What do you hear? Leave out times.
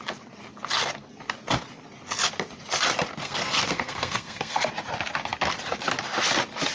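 Cardboard Pokémon TCG V box being opened and its plastic packaging handled: irregular crinkling, rustling and clicking of cardboard and plastic.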